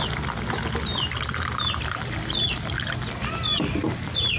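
A little water poured into a hot wok of soy-sauce-and-sardine sauce, the liquid then bubbling gently. A bird calls through it with about six short falling chirps.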